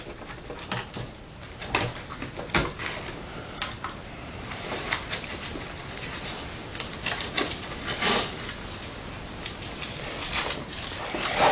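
Scattered light clicks, taps and rustles of hands fitting a 6S battery into an RC truck's plastic battery tray, with a few louder rustles in the second half.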